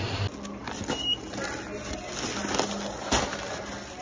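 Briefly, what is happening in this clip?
Subway train running alongside the platform.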